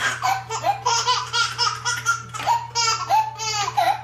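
A baby laughing in a long run of short, high-pitched peals.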